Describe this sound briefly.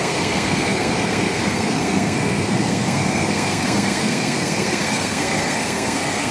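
Small waves breaking and washing up a sandy beach: a steady surf wash that swells gently as each wave comes in.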